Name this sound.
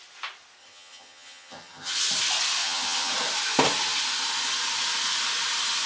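running water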